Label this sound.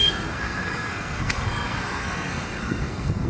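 jet engine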